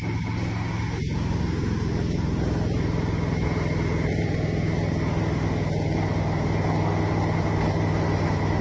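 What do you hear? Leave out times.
Car driving along a highway, heard from inside the car: steady engine and road noise.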